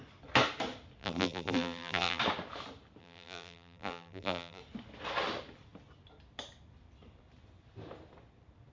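Handling noise as a backpack leaf blower is lifted off a folding metal stand and set on the floor, and the stand is moved aside: irregular clattering and knocks, loudest about half a second in. The noise dies down to a few faint knocks over the last few seconds. The engine is not running yet.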